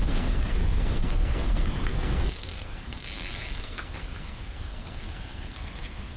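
Wind buffeting the microphone: a heavy low rumble that cuts off abruptly about two seconds in, leaving faint wind noise with two short high hisses.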